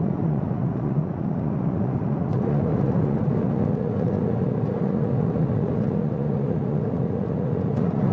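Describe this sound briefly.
Steady cabin noise of a Boeing 777-200ER at cruise: the deep, even rush of airflow and GE90 engines heard from a window seat.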